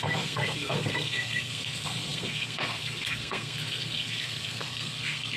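Pork pieces with onion and garlic sizzling in a steel wok while a metal ladle stirs and scrapes them, with a few sharp clacks of the ladle against the pan.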